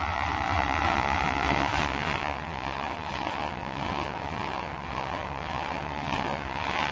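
Italian InterCity passenger train passing at speed close by, its coaches rushing past with a regular clatter of wheels over the rail joints at about two beats a second. The noise builds as the train arrives and begins to fade near the end as the last coaches go by.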